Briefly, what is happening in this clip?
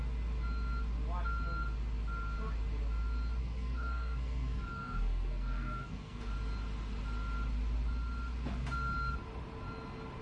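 A truck's reversing alarm beeping in a steady series while the truck backs into an aircraft cargo hold, over a loud, constant low rumble.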